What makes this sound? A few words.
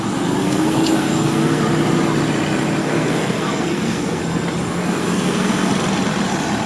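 vehicle engine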